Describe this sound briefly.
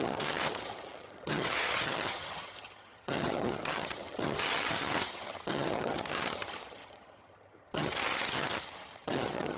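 Beastmaster consumer firework battery firing shot after shot.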